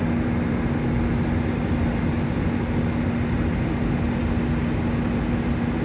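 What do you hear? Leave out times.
Steady in-flight cabin noise of a Boeing 737-800 heard from a window seat over the wing: a constant rush of air and the hum of its CFM56-7B turbofan engines.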